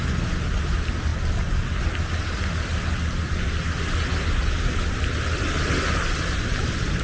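Wind rumbling on the microphone over a steady outdoor hiss, which swells briefly about five and a half seconds in.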